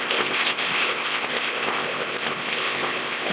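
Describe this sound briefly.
Heavy thunderstorm rain pouring down in a steady, dense hiss.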